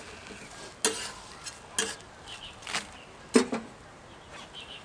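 A metal spatula knocking and scraping on a jianbing griddle as the rolled crepe is cut and folded: five sharp knocks about a second apart, the loudest near the end.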